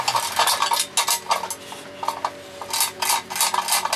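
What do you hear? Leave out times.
A steel wrench tightening bolts on a steel motorcycle wheel chock, making runs of quick metallic clicks and clinks with short pauses between them.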